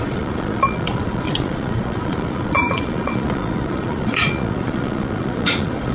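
A person eating with her hands: chewing and short mouth smacks, with light clicks of fingers and food against a plate. About half a dozen brief sharp sounds are spread through, the loudest about halfway.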